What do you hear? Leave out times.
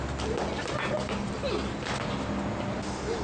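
Footsteps on wooden floorboards: a handful of sharp, irregularly spaced knocks over a steady low hum.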